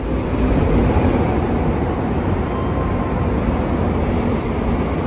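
A train passing through the station without stopping. It makes a loud, steady rush of wheels and air that builds over the first second and begins to ease near the end.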